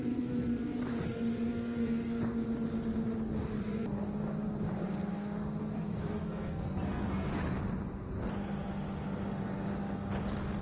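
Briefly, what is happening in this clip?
Arctic Cat snowmobile engine running at speed under the rider.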